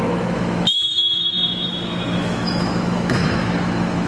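Basketball game sounds in a gym: sneakers squeaking on the hardwood court, with one longer squeak about a second in and several short ones near the end, and the ball bouncing over the echoing din of the hall.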